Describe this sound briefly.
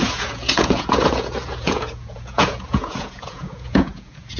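Handling noise as sneakers and their box and paper are moved about: two long stretches of rustling and crinkling, with a few sharp knocks, over a steady low hum.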